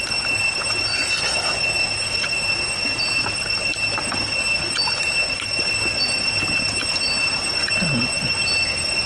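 Steady high-pitched insect drone, with a short chirp repeating about every second and a half. A few sharp clicks stand out, the loudest about three and a half and five and a half seconds in, and a brief low hum comes about seven and a half seconds in.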